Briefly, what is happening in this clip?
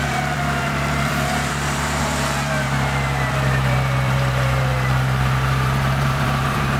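A 4x4 off-road vehicle's engine running steadily at a low, even speed.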